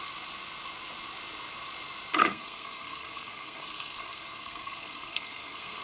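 Steady hiss and faint hum of an underwater recording, with one short, sharp clicking rattle about two and a half seconds in and two fainter ticks later.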